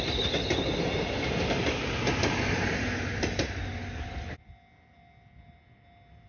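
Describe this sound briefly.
Chichibu Railway Deki 108 electric locomotive hauling 12-series passenger coaches, growing louder as it approaches and passes.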